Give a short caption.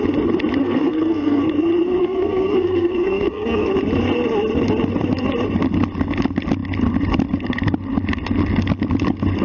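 A bike's motor running hard over rough ground, its pitch rising and falling again and again with the throttle, with scattered knocks and rattles from the bumps.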